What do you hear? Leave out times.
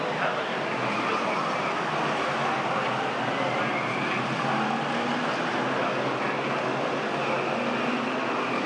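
A pack of BriSCA F1 stock cars racing on the oval, their V8 engines running hard together in a dense, continuous noise, with engine notes repeatedly rising and falling as the cars accelerate out of the bends.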